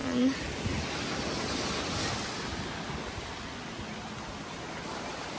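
Steady wash of small waves breaking on a sandy beach, with some wind rumble on the microphone.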